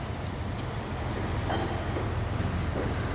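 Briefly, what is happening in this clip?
Truck-mounted crane's engine running steadily with a low hum.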